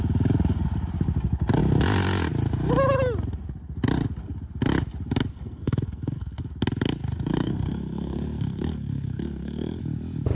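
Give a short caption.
Honda sport quad's engine under throttle during a wheelie. It opens with a run of clattering knocks and thumps.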